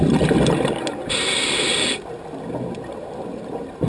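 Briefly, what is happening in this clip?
Scuba diver breathing through a regulator underwater.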